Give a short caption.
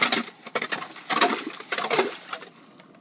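Hand ice auger drilling through lake ice: a run of irregular scraping strokes as the blades cut.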